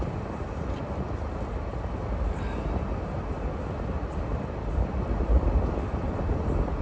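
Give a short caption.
Steady low rumble of a car being driven on a snow-covered road.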